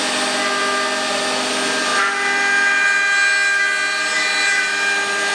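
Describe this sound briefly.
Eight-spindle, four-axis CNC wood router running, its spindles giving a loud, steady multi-tone whine while carving wooden blanks on the rotary axes.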